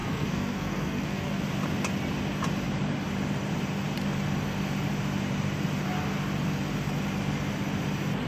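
Steady mechanical drone of shop background noise, with two faint clicks a little over one and a half seconds in as the plastic fender liner and its trim clips are handled.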